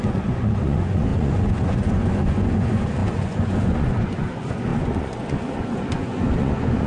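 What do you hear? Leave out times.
Car driving at road speed, heard from inside the cabin: a steady engine hum under low tyre and road rumble.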